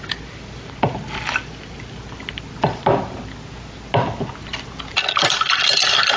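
Lemon juice squeezed with a hand-held lemon squeezer into a glass mason jar of ice water, with scattered knocks and clicks. About five seconds in, a glass straw stirs the ice in the jar, giving quicker clinking and rattling.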